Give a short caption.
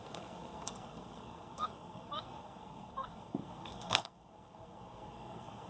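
Capuchin monkey giving a few short, high, rising chirps while it handles a plasma ball, with several sharp taps and clicks.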